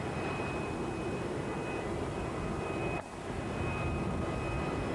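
Jet aircraft engine running steadily: a broad rumble with a thin, high, steady whine over it. The sound breaks off briefly about three seconds in, then resumes.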